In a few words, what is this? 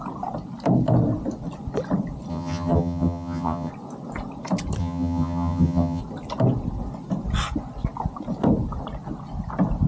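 boat hull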